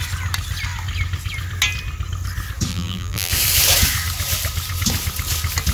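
Spoons clinking and scraping on a steel plate as people eat, over a steady low hum, with one sharp ringing clink about one and a half seconds in. About halfway through, the background jumps to a louder hiss.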